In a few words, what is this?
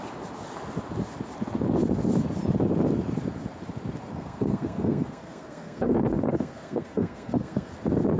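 wind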